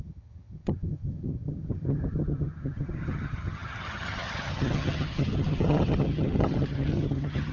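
Wind buffeting the microphone in gusts, growing louder through the second half, with a rushing hiss swelling in the middle. A single sharp click comes about a second in.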